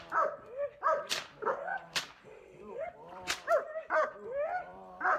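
German shepherd barking repeatedly and excitedly, about two barks a second, while straining on its leash at a man facing it in guard-dog training.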